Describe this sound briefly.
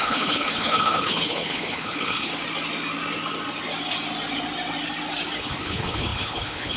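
Self-loading concrete mixer truck working.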